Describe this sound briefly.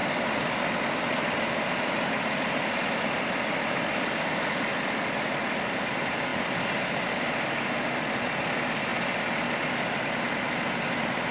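Fire engine's diesel engine running steadily, rising as the truck pulls out of the station bay.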